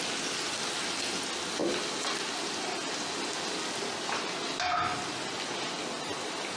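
Garlic, green chilies and cumin sizzling steadily in hot ghee in a small tempering pan, the stove just switched off. Two knocks of cookware on the stove, about one and a half and four and a half seconds in, the second louder.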